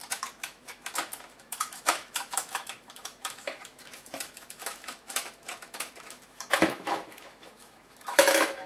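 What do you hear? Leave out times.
Compaq nx7400 laptop parts being handled and taken apart by hand: irregular clicks, taps and short rattles of its plastic chassis frame and metal parts.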